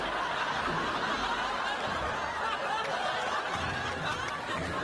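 An audience laughing steadily, many voices blended into one continuous sound.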